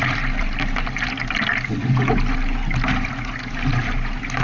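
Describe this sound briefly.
K1 racing kayak paddled at race pace: repeated paddle splashes over a steady rush and trickle of water along the hull.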